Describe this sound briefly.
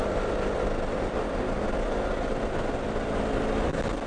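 Motorcycle engine running at a steady cruising speed, its pitch holding even, heard from the rider's seat with wind rumble on the microphone.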